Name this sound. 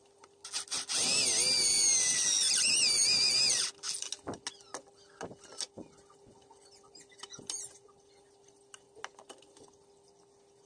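electric drill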